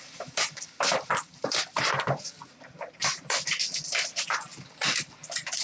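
Plastic shrink wrap and cardboard of sealed trading-card boxes crinkling and tearing as they are slit open with a blade: a quick, uneven run of crackles and rustles.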